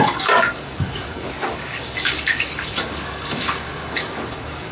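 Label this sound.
rice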